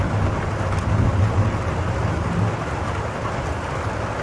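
Steady rain falling, with a low rumble of thunder under it that dies away about halfway through.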